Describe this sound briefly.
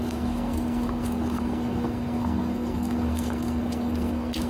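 Close-up chewing and wet mouth sounds of someone eating a chimichanga, with a few sharp little clicks scattered through and a steady low hum underneath.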